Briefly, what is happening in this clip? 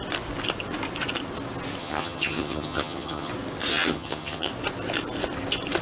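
Close-miked chewing of kimchi fried rice, with many short mouth clicks at irregular intervals.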